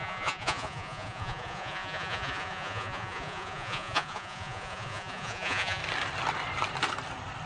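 Battery-powered Magic Tracks light-up toy cars running along flexible plastic track and over a plastic ramp: a steady motor whir with the rattle of small plastic wheels and a few sharp clicks.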